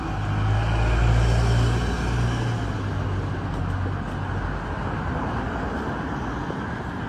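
A London taxi drives past close by, its engine hum and tyre noise swelling and fading over the first three seconds, then steady city traffic noise.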